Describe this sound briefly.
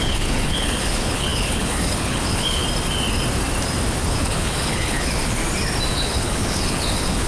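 Crickets chirping steadily in a meadow: a constant high trill with a rapid, evenly pulsed chirp over it. Short bird calls come and go throughout, over a low rumble with a few soft thumps.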